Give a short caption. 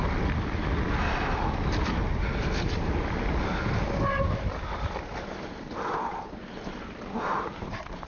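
Riding noise from a Specialized Turbo Levo electric mountain bike descending a wet, muddy trail. Wind buffets the chest-mounted action camera's microphone over the rush of tyres on dirt and gravel.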